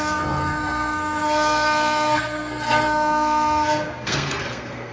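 CNC servo press brake (8-foot, 145-ton) running a bend: the ram drive gives a steady pitched whine for about four seconds as the ram comes down and folds the steel sheet, with a brief dip about three seconds in, then stops.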